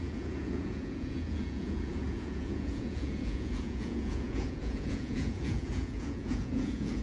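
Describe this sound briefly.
Freight train cars rolling past at close range: a steady rumble of steel wheels on rail, with a rapid run of wheel clicks over the rail joints in the later part.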